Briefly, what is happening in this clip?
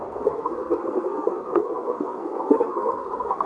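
Mountain stream water running over rocks in a steady rush.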